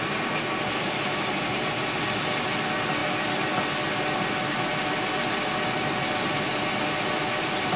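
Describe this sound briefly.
Metal lathe running steadily while a cutting tool turns down the outside of a brass bushing blank.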